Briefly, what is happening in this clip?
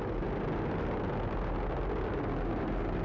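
Falcon 9 first stage's nine Merlin 1D engines in ascent, a steady deep rumble.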